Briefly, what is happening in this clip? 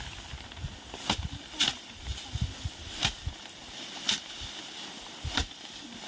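Hand-threshing rice.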